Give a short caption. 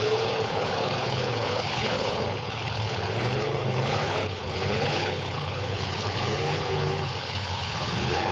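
Several demolition derby cars' engines revving hard at once, their pitches climbing and falling over one another as the cars push and ram each other on a dirt track.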